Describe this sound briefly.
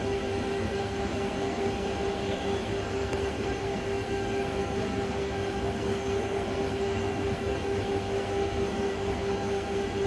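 A steady hum with one constant mid-pitched tone over a low, even hiss, unchanging throughout.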